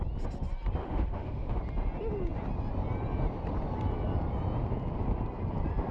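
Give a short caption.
Wind rushing over the microphone of a camera on a galloping jockey, with a racehorse's hoofbeats thudding on turf throughout and occasional voices from the riders.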